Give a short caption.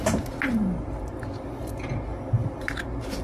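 Plastic spoon scraping wet cat food out of a small tin can, with scattered light clicks and taps against the can.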